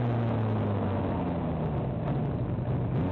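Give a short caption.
Vehicle engine running at a steady speed over a constant rush of wind and road noise.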